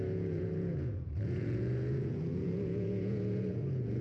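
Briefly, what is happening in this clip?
Demolition derby car engines revving up and down over and over, more than one engine at times, with short let-offs between bursts.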